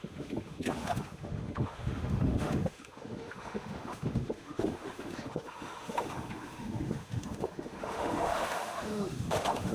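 Water sloshing around a small fishing boat, with irregular knocks and rustles as fishing line and gear are handled on board.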